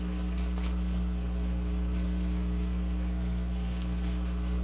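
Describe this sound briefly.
Steady electrical mains hum: a low, unchanging buzz with evenly spaced overtones.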